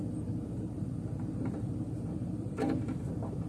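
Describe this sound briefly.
Handling noise: scattered light clicks and knocks.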